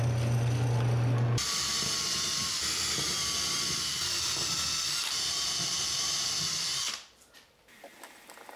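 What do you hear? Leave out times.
A drill press runs with a countersink bit cutting into a clear plastic plate.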